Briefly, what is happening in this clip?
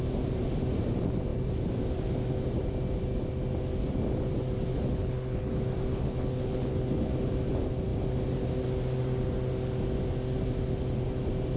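Motorcycle engine running at a steady speed, a constant hum that holds one pitch, under a dense rumble of road and wind noise.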